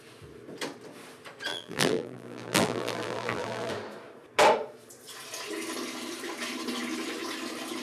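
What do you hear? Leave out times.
Water running in several spells.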